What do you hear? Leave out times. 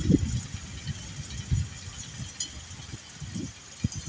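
Wind gusting over the phone's microphone, a rumble that swells and drops.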